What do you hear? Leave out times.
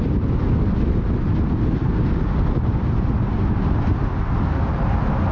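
Steady road and wind noise of a car driving across a bridge deck.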